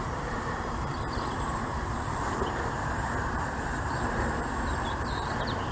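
Steady low rushing wind noise on the microphone in an open field, with a few faint bird chirps about a second in and again past the middle.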